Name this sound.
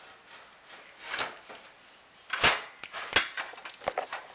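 inspection camera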